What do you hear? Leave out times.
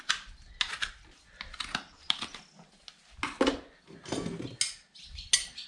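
Hoof knife paring the horn of a horse's hoof.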